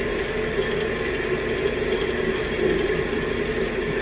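Steady, even background hum with a constant drone and no distinct strokes or clicks, like a fan or appliance running in the room.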